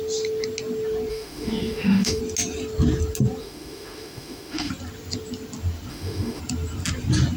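Two sharp clicks about a third of a second apart, from a small flashlight's switch being turned off, followed by soft handling noises as the sunglasses are moved about.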